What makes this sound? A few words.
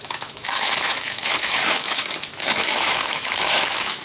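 plastic bag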